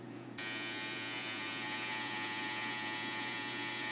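Coil tattoo machine buzzing steadily as its needle works into the peel of an orange; it starts about half a second in.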